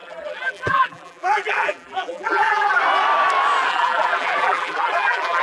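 Football crowd and players shouting, a single thump about half a second in, then from nearly two and a half seconds in loud sustained cheering and yelling from many voices at once: supporters celebrating a goal.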